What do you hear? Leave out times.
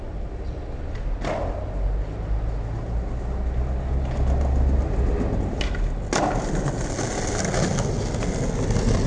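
Skateboard wheels rolling over pavement in a steady rumble.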